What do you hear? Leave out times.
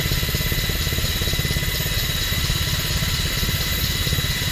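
U.S. Coast Guard MH-60 Jayhawk helicopter's twin turboshaft engines and rotor in steady cruising flight, heard from inside the cabin with the side door open: a loud, even low rumble with a steady high whine over it.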